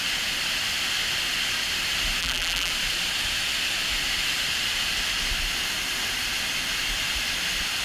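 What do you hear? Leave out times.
Waterfall dropping into a rock pool, a steady, hissing rush of falling water.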